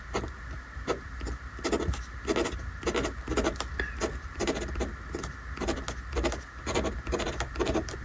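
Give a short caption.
Fountain pen nib faintly scratching across paper in many short, irregular strokes as words are written by hand.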